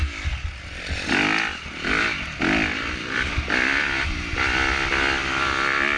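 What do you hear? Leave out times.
Motocross dirt bike engine revving hard under load. Its pitch climbs and drops again and again as the rider accelerates, shifts and backs off around the track, over a constant low rumble.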